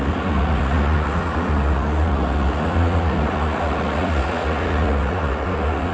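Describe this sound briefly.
Lockheed C-130 Hercules' four turboprop engines running as the aircraft taxis.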